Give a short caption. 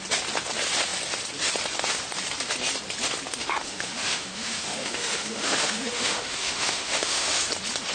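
Leafy coffee branches and dry leaves rustling and crackling in a dense run of quick, irregular snaps as the plants are pushed through and handled to hand-pick coffee cherries.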